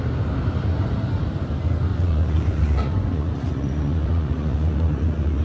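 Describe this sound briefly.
Town street traffic: a steady low rumble of road noise.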